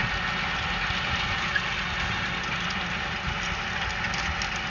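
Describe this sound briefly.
Tractor pulling a seed drill across a worked field, a steady mechanical running and rattling noise.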